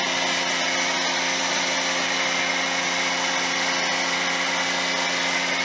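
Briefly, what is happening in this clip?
Giraffe Tools Grandfalls electric pressure washer's motor and pump running steadily under load while the trigger is held, with the hiss of an MJJC foam cannon spraying soapy foam.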